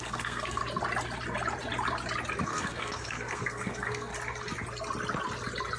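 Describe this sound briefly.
A waterfall-style aquarium filter pouring its outflow into the pool: a steady trickle and splash of falling water over a steady low hum. A few faint knocks are heard here and there.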